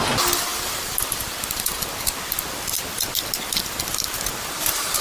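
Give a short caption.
Small sharp clicks and taps of a brass carbide-lamp bezel and its glass lens being handled and fitted. The clicks are scattered.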